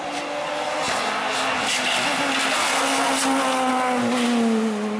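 Peugeot 207 S2000 rally car at speed, its two-litre four-cylinder engine running at high revs. It grows louder as it approaches, passes close, and its engine note falls as it goes by near the end.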